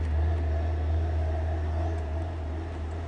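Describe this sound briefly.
Heavy truck diesel engine running loud and steady at low road speed on a hill.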